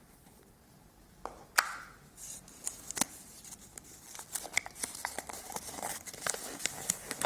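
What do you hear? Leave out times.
A small folded paper leaflet unfolded by hand, crinkling and rustling. A few taps come first.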